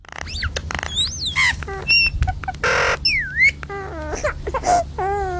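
Pet myna bird calling in a quick string of varied sounds: whistles, rising and falling glides, clicks and a short rasping burst. From about four and a half seconds in comes a long wavering wail, the myna's imitation of a human baby crying.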